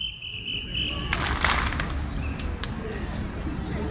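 A single steady high-pitched tone, held for about a second, then a short loud burst of hiss, over low outdoor crowd and street rumble.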